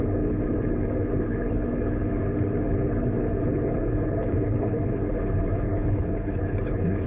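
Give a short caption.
Steady machinery hum with several held droning tones over a low rumble, unchanging throughout.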